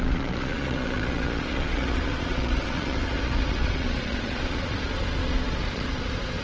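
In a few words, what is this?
car engine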